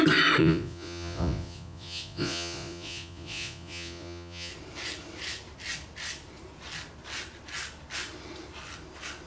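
Parker 99R double-edge safety razor with an Astra SP Green blade scraping through lathered stubble in short, rapid strokes, about two a second. A brief loud noise comes first.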